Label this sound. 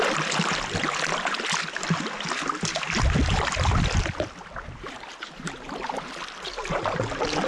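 kayak paddling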